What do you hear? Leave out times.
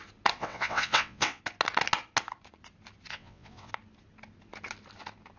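Hands crinkling and tearing Kinder Joy packaging in irregular bursts.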